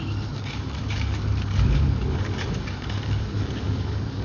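Sesame seeds poured onto a ceramic plate, a soft scattered pattering over a steady low hum.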